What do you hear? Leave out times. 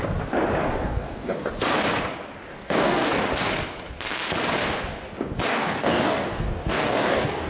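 Broekhoff Crown Collection "Brocade Wave" fireworks cake, 16 shots from 20 mm tubes, firing.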